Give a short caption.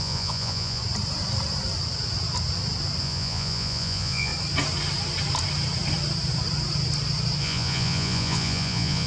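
Forest ambience: a steady, high-pitched insect drone, with a low rumble underneath and a few faint clicks.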